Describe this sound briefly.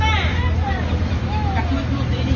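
Indistinct voices talking, over a steady low hum.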